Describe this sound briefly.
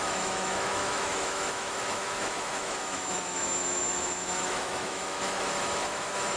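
Electric motor and propeller of an RC flying wing, carried over the video transmitter's audio channel with steady hiss. It runs as a steady pitched whine.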